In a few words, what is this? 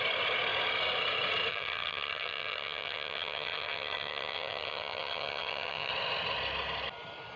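RC truck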